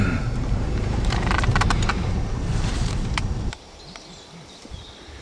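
Steady low rumble of a car driving on a rough forest track, heard from inside the cabin, with a cluster of sharp clicks and rattles. It cuts off abruptly about three and a half seconds in, leaving quiet woodland with a few faint bird chirps.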